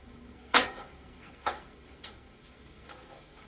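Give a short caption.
Metal camp-stove parts being handled: a griddle plate set and shifted on the stove's frame, giving about half a dozen sharp, separate clanks and taps with light rubbing between them.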